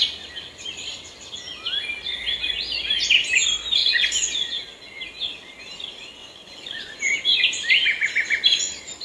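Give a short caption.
Small birds chirping and twittering, many quick overlapping calls and rapid trills.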